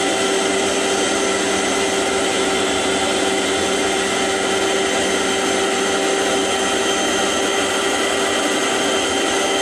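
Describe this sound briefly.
Vax ONEPWR cordless carpet cleaner running steadily: its suction motor gives a constant, even whine at one unchanging pitch as it extracts liquid from the carpet.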